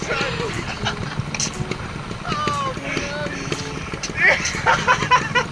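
A man laughing hard in repeated high, wavering bursts, loudest at the start and again about four seconds in, over a steady low rumble of wind on the microphone.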